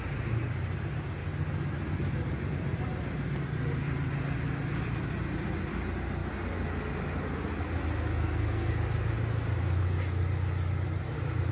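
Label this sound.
machine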